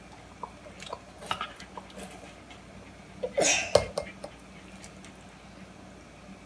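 Water poured from a glass measuring cup into a steel dog bowl of dry food and raw meat: a short splash about three and a half seconds in, ending in a sharp clink of glass against the bowl, with small handling clicks before and after.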